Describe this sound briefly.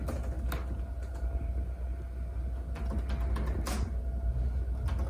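A Persian cat's claws scratching at a rope-wrapped scratching post: faint, irregular rasping strokes and clicks as the claws catch in the rope.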